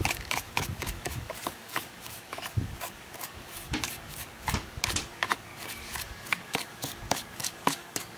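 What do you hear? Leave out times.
Brush scrubbing the oily yellow plastic housing of a Ryobi engine: quick scratchy strokes with many short, sharp ticks as the bristles catch its edges.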